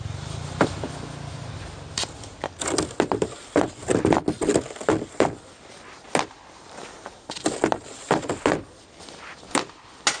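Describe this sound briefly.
Slap shots with an Easton Stealth RS hockey stick on outdoor ice.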